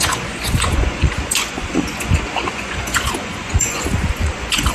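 Close-miked chewing of a mouthful of spaghetti: soft, irregular wet clicks and smacks from the mouth.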